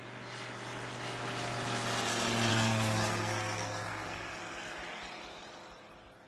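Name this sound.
airplane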